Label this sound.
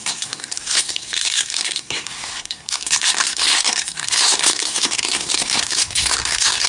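card pack wrapper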